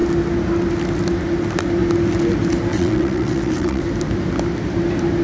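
Steady hum of a busy supermarket's background noise, with one held tone and a low rumble under it, and scattered light clicks and taps throughout.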